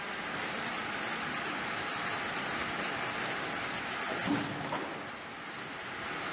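Multi-saw circular log-sawing machine with upper and lower saw shafts cutting a round log: a loud, steady rushing noise of the blades in the wood and the motors running, with a short knock about four and a half seconds in.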